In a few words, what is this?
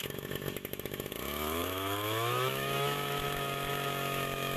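brush cutter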